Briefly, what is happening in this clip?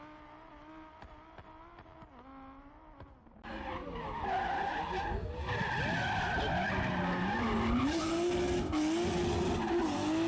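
Hillclimb race car engines revving hard through gear changes, with tyres squealing and skidding.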